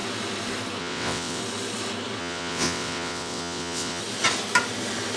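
Wooden spatula stirring grated carrots and rice in a stainless steel pan, knocking against the metal about six times, mostly in the second half. Underneath is a steady hiss from the carrots cooking in the water they have released.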